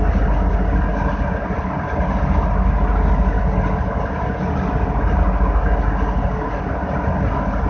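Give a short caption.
A steady low hum with a few faint steady tones, swelling and easing slowly, like a fan or motor running in the background.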